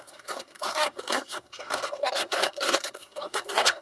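Inflated latex modelling balloons squeaking and rubbing against each other as they are squeezed and twisted by hand, in quick, irregular strokes.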